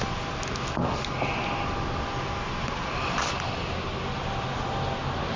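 Steady low background noise of an auto repair shop, with a few light clicks and one sharp knock a little over half a second in.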